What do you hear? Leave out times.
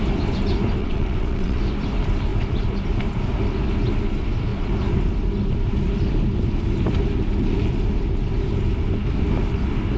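Steady wind noise buffeting an action camera's microphone while riding along a paved road: a continuous low rumble with no breaks.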